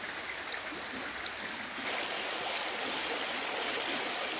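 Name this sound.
river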